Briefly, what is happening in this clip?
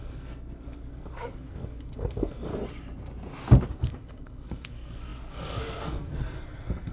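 Scattered knocks, bumps and rustling from someone moving about and fetching a box off camera.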